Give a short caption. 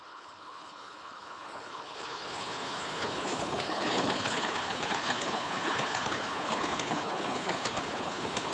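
Electric multiple-unit local train approaching and running past close by, its wheels clattering over the rail joints.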